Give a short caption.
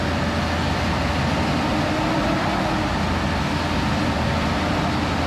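Engines of a pickup truck and a bus running hard in deep mud, the bus's wheels spinning.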